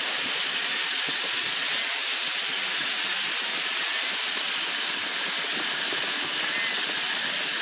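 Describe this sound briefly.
Sheep-shearing handpiece on an overhead machine's drive shaft running steadily as it clips through a sheep's fleece, a loud, unbroken running noise.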